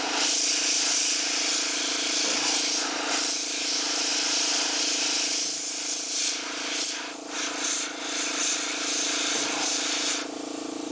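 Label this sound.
airbrush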